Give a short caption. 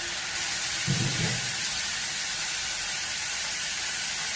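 Ginger-garlic paste sizzling in hot oil in a pan, fried until its raw smell goes, while a spoon stirs it with scattered scraping clicks against the pan.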